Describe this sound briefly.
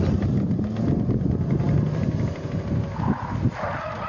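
Volkswagen Jetta sedan's engine running hard under acceleration.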